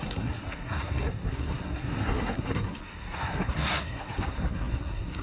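Wind rushing over the microphone of a bike-mounted action camera during a mountain bike descent, a steady low rumble, with short knocks and rattles from the bike running over rough, dry trail.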